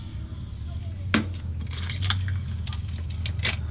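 Glass tiles clicking and clinking as they are handled and set down on a countertop: a few sharp clicks, one about one and a half seconds in, a cluster around two seconds, another near the end, over a steady low hum.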